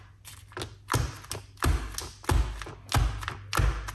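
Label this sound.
cake tin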